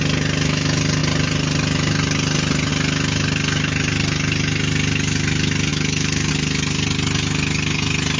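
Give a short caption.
Engine of a motorized outrigger boat running at a steady, even speed, with a rush of water along the hull and outrigger float.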